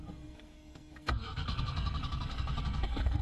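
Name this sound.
car engine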